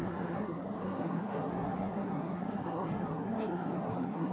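Steady cabin noise inside a Boeing 737 airliner in flight, the engines and the airflow over the fuselage giving an even, unbroken rush.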